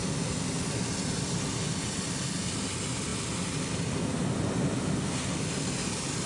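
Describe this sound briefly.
Hot-air balloon's propane burner firing in one long, steady blast: a loud, even roar.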